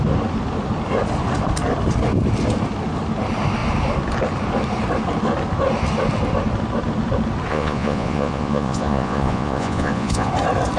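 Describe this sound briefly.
Two Labrador retrievers tugging and scuffling over a rubber ball on dry grass.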